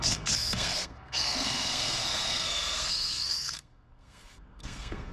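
Power drill turning a hole saw through a wooden antenna platform: two short spurts, then a steady high whine of about two and a half seconds that stops abruptly just before four seconds in, as the hole is cut through.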